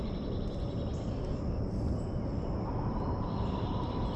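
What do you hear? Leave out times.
Riverside ambience: birds calling.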